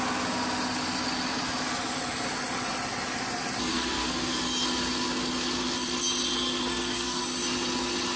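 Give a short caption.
Workshop machinery running with a steady hum, most likely a bandsaw's motor.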